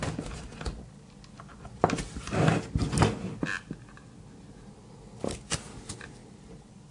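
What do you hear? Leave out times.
Handling noise from a metal-cased DC watt meter and its XT60-connector power leads on a desk.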